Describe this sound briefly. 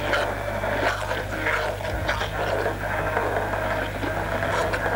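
Immersion blender running steadily in a glass bowl, puréeing strawberries, with irregular splattering as the blade churns the fruit.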